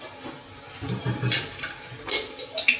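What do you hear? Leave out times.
A metal bottle opener clinking against a glass beer bottle as the cap is pried off: a series of sharp clinks and clicks.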